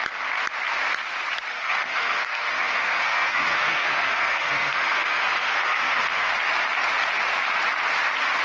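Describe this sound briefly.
Large audience applauding steadily.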